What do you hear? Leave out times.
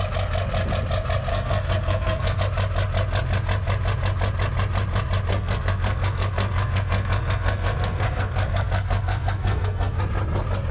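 Ford pickup's diesel engine idling steadily after a cold start, with a fast, even clatter.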